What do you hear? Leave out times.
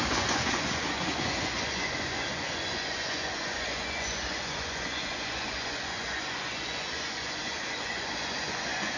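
Freight train of tank cars rolling past close by: steel wheels rumbling on the rails and clacking over rail joints.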